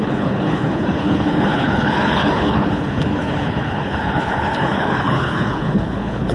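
Steady engine and road noise of a car driving, heard inside the cabin: a continuous drone with a low engine hum. A single brief knock comes about five and a half seconds in.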